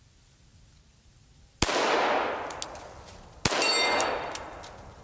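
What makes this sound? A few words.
pistol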